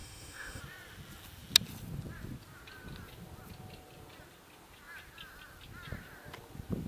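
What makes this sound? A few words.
bird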